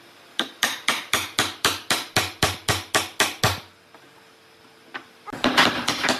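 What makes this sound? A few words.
hammer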